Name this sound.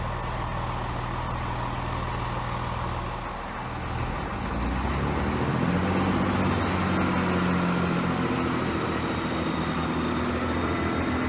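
train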